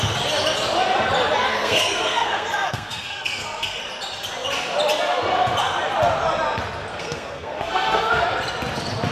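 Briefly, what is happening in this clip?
Basketball being dribbled on a hardwood gym floor amid the continual talk and calls of spectators and players, echoing in a large hall.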